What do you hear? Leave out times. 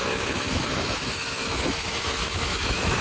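Corded electric drill running continuously as the solar panel stand is fixed to the concrete roof, a steady, unbroken noise.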